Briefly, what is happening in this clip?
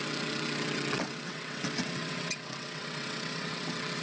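Small petrol engine of a hydraulic rescue tool power unit running steadily while a hydraulic spreader forces a minivan door, with several sharp cracks and snaps as the door's metal and trim give way.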